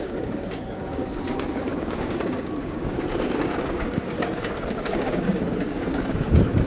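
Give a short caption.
A loft full of domestic pigeons cooing steadily together, with wings flapping now and then as birds take off and land on the perches.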